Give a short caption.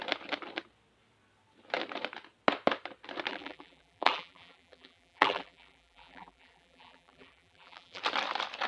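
Wrapped candies rustling and crinkling as a plastic lunch box full of them is handled.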